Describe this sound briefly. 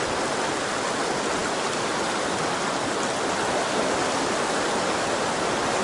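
Rocky mountain stream rushing and splashing over boulders in a steady, unbroken rush of water.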